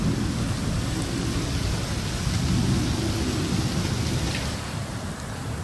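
Wind buffeting the microphone with a low rumble, and a steady hiss of wind through the trees that swells in the middle and drops away a little before the end.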